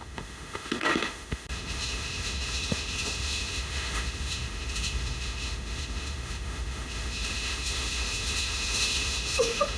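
A sharp knock about half a second in, with a few fainter clicks around it, then a steady hiss and low hum.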